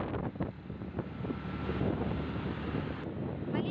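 Wind rushing over the microphone together with the engine and road noise of a moving motorcycle, a loud steady rush.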